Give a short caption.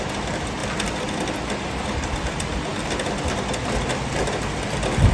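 Heavy rain falling steadily, a dense even hiss.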